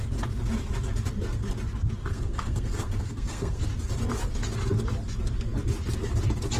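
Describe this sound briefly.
Newborn puppies nursing on their mother: soft scattered grunts and murmurs with small suckling clicks, over a steady low rumble.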